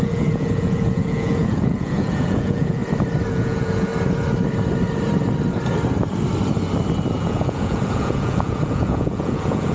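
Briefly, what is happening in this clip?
Engine of a ridden vehicle running under way, with steady wind and road rush.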